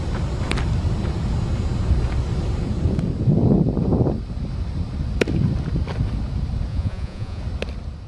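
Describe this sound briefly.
Wind rumbling on the camera microphone, with a few sharp pops of a baseball smacking into a glove.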